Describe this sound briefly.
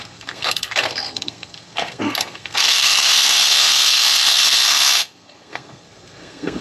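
Irregular clicks and knocks of the socket and tool being handled.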